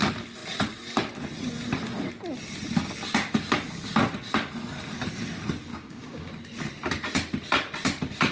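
Irregular sharp plastic clicks and clacks from HEXBUG BattleBots toy robots and their handheld remote controllers, coming in quick clusters around the middle and again near the end.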